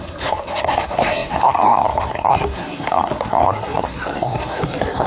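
People talking, with a vocal "uh-huh" at the very end, over short regular ticks of footsteps on a packed-snow path.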